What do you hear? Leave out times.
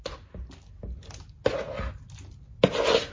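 Metal spoon knocking and scraping against a plastic bowl as cubes of papaya are pushed off into a pot of boiling water. An irregular run of clacks and plops.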